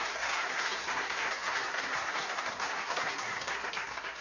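Audience applauding: many hands clapping steadily, tapering off near the end.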